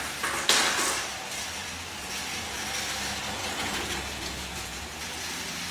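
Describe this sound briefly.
LEGO RC car with gimbal brushless motors and a LEGO gear train driving on a wooden floor: a steady motor and gear whir with rolling wheels, growing louder in a few surges as it speeds up or turns.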